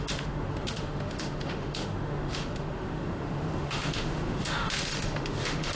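Paper pull-tab seal and plastic film being torn off an iPhone 12 Pro Max box and crinkled by hand: a string of sharp crackles and clicks, thickening into a dense crinkle about three and a half seconds in.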